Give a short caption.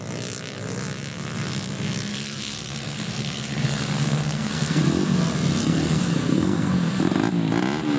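A pack of grasstrack racing motorcycles at full throttle.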